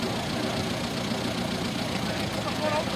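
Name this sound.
football match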